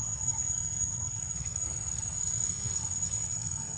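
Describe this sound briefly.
A steady, high-pitched insect drone, its pitch creeping slowly upward, over a steady low rumble.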